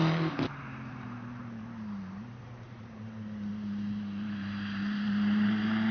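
Rally car engine held at steady revs as the car approaches, with a brief dip in pitch about two seconds in, then growing louder as it nears, with tyre hiss through standing water near the end. It opens with another car's engine note that cuts off abruptly less than a second in.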